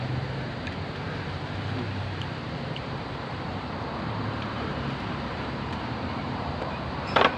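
Steady background rumble of road traffic with a low hum, and a brief loud vocal sound near the end.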